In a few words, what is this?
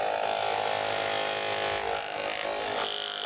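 electric motor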